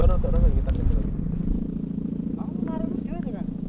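An Indonesian sound kite's hummer (sendaren) droning steadily in a loud, low, buzzing tone.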